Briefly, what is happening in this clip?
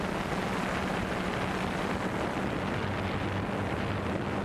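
DJI Phantom 2 quadcopter's motors and propellers buzzing steadily in flight, heard from the camera on board, with wind rushing over the microphone.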